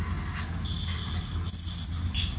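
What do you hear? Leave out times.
Small bells on kittens' collars jingling now and then in short high rings as the kittens play, with a few light taps, over a steady low hum.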